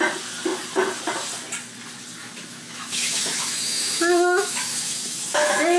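A young child's voice making two short high-pitched sounds without words, over a steady hiss like a running tap that starts about two and a half seconds in. Light clicks of eating and cutlery come before it.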